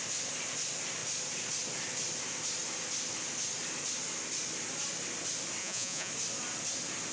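Automatic envelope-making machine running, a steady loud mechanical clatter with a regular beat of about two strokes a second.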